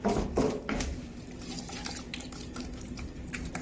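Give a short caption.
Wooden spoon stirring and scraping creamed spinach around a cast-iron skillet, with irregular scrapes and light knocks of the spoon against the pan.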